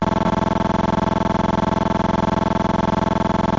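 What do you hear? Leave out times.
A steady, unchanging drone made of several held tones, with no breaks or changes in level.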